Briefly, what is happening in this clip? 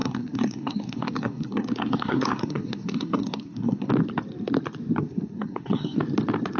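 Rain dripping onto the nest-cam microphone and the nest.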